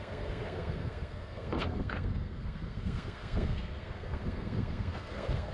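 Strong wind buffeting the microphone over a small boat running through choppy sea under outboard power, with waves splashing against the hull. Two sharp knocks come about one and a half seconds in.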